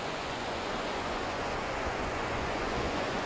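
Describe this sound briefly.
Small waves breaking and washing up a sandy beach: a steady, even rush of surf.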